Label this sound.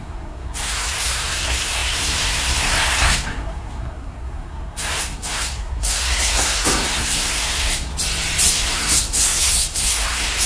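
spray can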